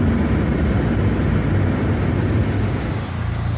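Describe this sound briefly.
Steady road and engine noise of a Mercedes car driving, heard from inside the cabin.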